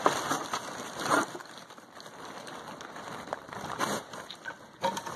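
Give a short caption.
Rustling and crinkling of an inflatable's nylon fabric as it is pulled out and handled, with scattered knocks and clicks.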